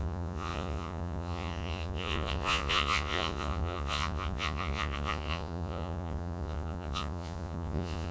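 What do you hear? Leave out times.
Adhesive being run along the edges of a paper box.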